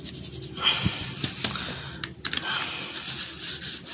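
Coloured pencil rubbing and scratching lightly on paper, with a few soft knocks and clicks.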